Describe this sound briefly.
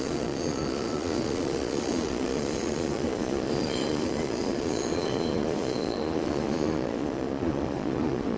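New York City Subway train running along the track, a loud steady rumble with short high-pitched wheel squeals coming and going.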